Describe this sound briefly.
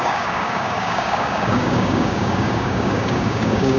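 Steady road-traffic noise that slowly builds.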